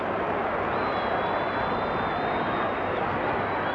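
Football crowd roaring and cheering in the stands, a steady wash of noise without a break.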